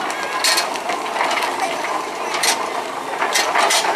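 Short, sharp hissing puffs at irregular intervals of about half a second to two seconds, over a steady background of mechanical noise.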